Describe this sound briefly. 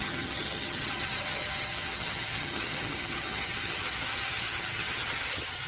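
Handheld angle grinder grinding steel on the front of a tractor, throwing sparks.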